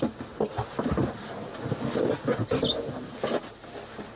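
Scuffling of a person struggling in a patrol car's back seat: clothing and bodies rustling and scraping against the seat, with knocks and short breathy grunts, dying down near the end.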